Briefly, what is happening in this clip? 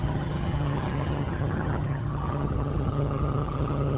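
Motorcycle engine running steadily under way, heard from the rider's seat with wind rushing past.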